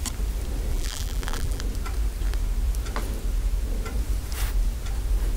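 Vanilla cube pie's flaky laminated crust being pulled apart by hand: scattered soft crackles and light ticks, a few at a time, over a faint low hum.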